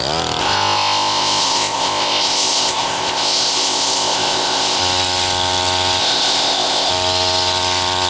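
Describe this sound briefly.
Tabata 32 cc two-stroke backpack brush cutter with an eight-line trimmer head, running at full throttle as its line cuts through tall grass.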